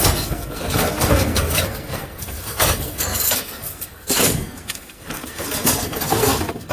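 Rummaging through discarded items in a dumpster: a run of knocks, clinks and rustles as objects are handled and shifted about.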